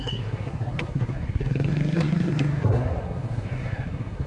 Otterburn Artillery Range
Shepherds herding their flock along side the entrance gate to Otterburn Camp.
Newcastle Upon Tyne, Northumberland, UK, 15 June 2010, ~13:00